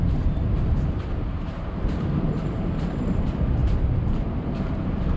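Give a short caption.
City street traffic: cars, trucks and a shuttle bus passing on a slushy, snow-covered road, over a steady low rumble of wind on the microphone.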